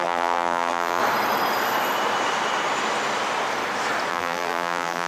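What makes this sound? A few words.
vehicle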